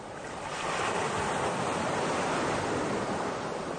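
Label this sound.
ocean waves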